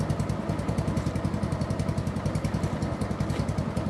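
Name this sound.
lawnmower engine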